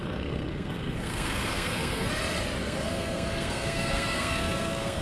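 The motors and propellers of a four-motor radio-controlled airboat whine. They are throttled back at the start, spool up again about two seconds in, then hold a steady whine.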